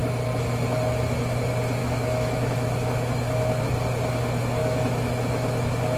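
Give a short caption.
Electric potter's wheel running, its motor giving a steady low hum.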